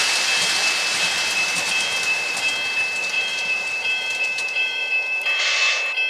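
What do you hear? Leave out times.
O-gauge model train running.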